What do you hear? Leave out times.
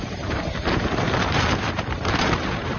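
Heavy wind buffeting on the microphone from the rotor downwash of a CH-47 Chinook tandem-rotor helicopter hovering close by, with the helicopter's rotor noise mixed in.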